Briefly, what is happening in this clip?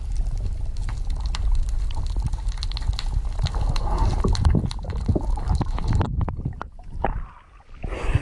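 Water sloshing and gurgling around a waterproof camera as a snorkeller takes it from the waterline down under a sailboat's hull, with muffled underwater noise.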